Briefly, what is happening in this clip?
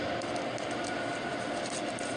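Light clicks and scrapes of a steel threaded rod being screwed by hand into a double-ended ball joint.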